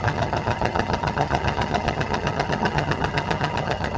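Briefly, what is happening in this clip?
Single-cylinder diesel engine of a two-wheel walking tractor chugging steadily under load as it hauls a loaded trailer through deep mud, with a rapid, even beat.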